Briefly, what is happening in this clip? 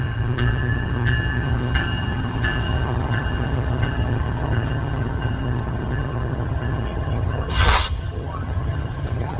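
BNSF freight locomotives passing close by.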